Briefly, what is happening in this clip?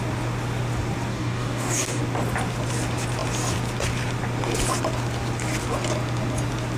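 Black nylon paracord being handled and pulled through a cobra weave: faint rustling of cord against fingers.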